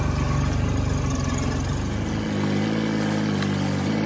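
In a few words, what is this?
chainsaw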